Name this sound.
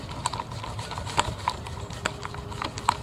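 spoon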